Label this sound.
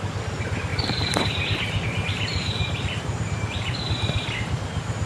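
bird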